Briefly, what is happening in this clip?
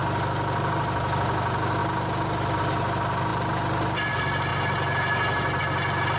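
Old truck crane's engine running steadily at idle.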